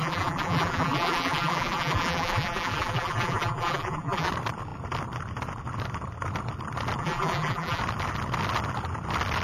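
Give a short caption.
Loud, steady wind noise on the camera microphone of a mountain bike descending a gravel trail, mixed with the rattle and crunch of tyres on loose stones.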